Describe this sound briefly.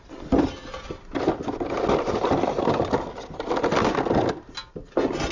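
Knocks, clatter and scraping of a roof verge tile being handled and set down on wooden scaffold boards.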